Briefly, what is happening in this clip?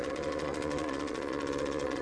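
Small combustion engine of a radio-controlled model boat running steadily at high speed, a fast even buzz with a constant pitch.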